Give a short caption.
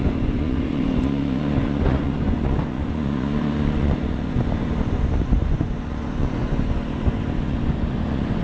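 Motorcycle engine running steadily at cruising speed, its note holding at about the same pitch throughout.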